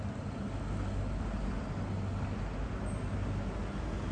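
Steady low engine hum over a constant wash of noise.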